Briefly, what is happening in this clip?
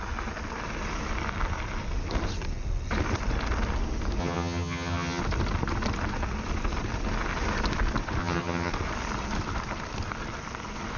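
Bird Aeris 145 full-suspension mountain bike riding down a trail: a steady rush of tyre noise with constant small rattles and clicks from the bike over the ground, under a low wind rumble on the helmet-mounted GoPro's microphone.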